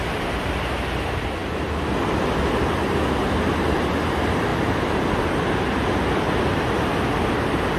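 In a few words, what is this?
river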